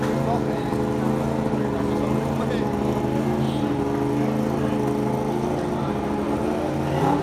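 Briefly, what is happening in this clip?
A racing motorcycle engine held at a steady fast idle, one even hum that barely changes pitch, with people talking in the background.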